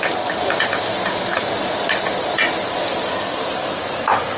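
Minced garlic and sliced shallots frying in hot oil in a wok: a steady gentle sizzle, with a few sharp light clicks, the clearest near the end.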